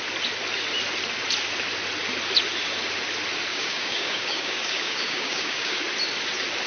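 River water flowing past, a steady, even rush, with a couple of faint sharp clicks about one and a half and two and a half seconds in.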